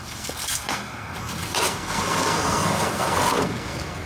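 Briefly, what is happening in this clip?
Masking tape and masking paper being peeled off a freshly painted car body and crumpled: irregular tearing and crinkling, with a few sharp rips.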